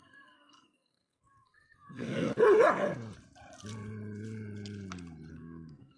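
A dog gives a loud, rough bark-and-snarl burst about two seconds in, followed by a low, drawn-out, steady sound that lasts about two seconds.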